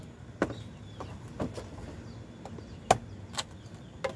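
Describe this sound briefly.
Machete blade chopping and slicing into the husk of a young coconut: many sharp, irregular strokes, some single and some in quick clusters.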